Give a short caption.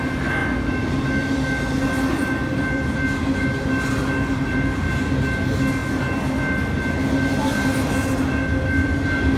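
Double-stack intermodal container train rolling past at a grade crossing: a steady, loud rumble of wheels on rail from the passing well cars, with steady high-pitched tones lasting throughout.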